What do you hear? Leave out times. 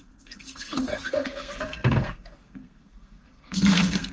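Leftover pink RV antifreeze being poured down the camper's sink and toilet drain traps: short splashing, gurgling bursts of liquid with a few knocks.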